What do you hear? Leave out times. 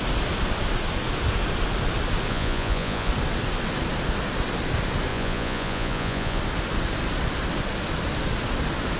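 Waterfall rushing: a steady, unbroken hiss of falling water.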